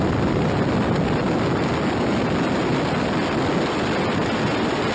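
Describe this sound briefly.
Turbocharged GT-R engine running steadily at low, even revs.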